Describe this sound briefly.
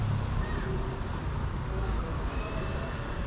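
City street traffic: the steady rumble of passing cars and other vehicles.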